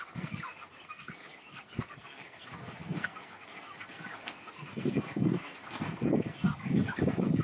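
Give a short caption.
A large flock of young white chickens calling continuously, many overlapping small calls forming a steady chatter.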